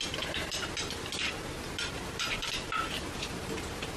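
A wooden chopstick tapping and scraping inside a small bottle, making faint, irregular clicks.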